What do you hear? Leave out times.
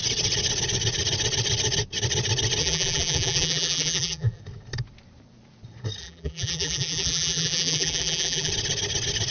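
A sharpening stone on a guided-rod knife sharpener scraping back and forth along a clamped kitchen knife's edge.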